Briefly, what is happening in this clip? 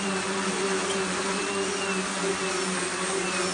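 Levitator 5 electric rotating-wing craft, its wingtip propellers on electric motors buzzing steadily in hover.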